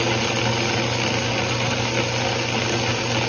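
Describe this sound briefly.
Small electric motor of the power tool that holds the slug in its chuck, running steadily to spin it, with a constant hum and a few faint ticks.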